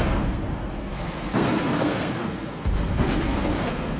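Naval artillery bombardment: heavy booms with a continuous rumble, fresh blasts about one and a half seconds in and again about three seconds in.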